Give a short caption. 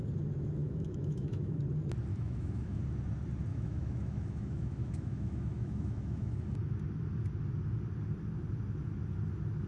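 Jet airliner cabin noise from a window seat: a steady low rumble of engines and airflow.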